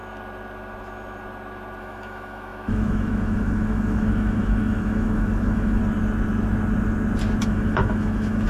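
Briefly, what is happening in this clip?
Steady machine hum with a low drone, under a handful of sharp clicks and knocks of bottles and caps being handled as chili oil and sauce are added to the dish.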